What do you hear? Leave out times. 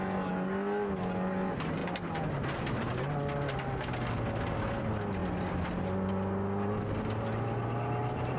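Subaru Impreza WRX STI rally car's turbocharged flat-four engine heard from inside the cabin, running hard with its pitch stepping up and down several times through gear changes and throttle.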